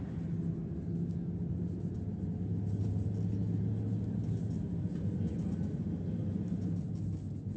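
PAZ-32053 bus's V8 petrol engine running under way, heard from inside the cabin, with road and body rumble. The engine note steps lower about two and a half seconds in.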